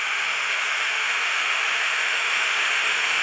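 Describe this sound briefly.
Steady rushing wind and road noise of a moving bus, rising and falling a little.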